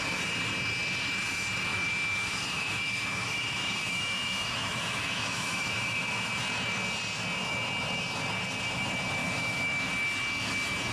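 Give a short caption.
Aermacchi MB-339 jet trainers taxiing past one after another, their single Rolls-Royce Viper turbojets running at low power. The sound is a steady, high-pitched whine over an even jet rush.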